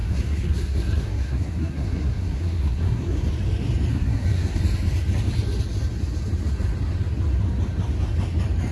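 Loaded coal hopper cars of a freight train rolling past on steel wheels, a steady low rumble of wheels on the rails.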